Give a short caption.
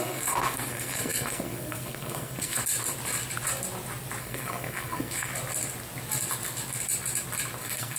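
Toy poodle eating kibble from a plastic bowl: faint, scattered clicks and crunches, with a low steady hum underneath.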